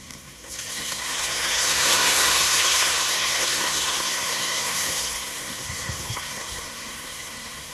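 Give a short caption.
Water poured from a bottle into a hot cast-iron pot of frying bacon, onion and butter.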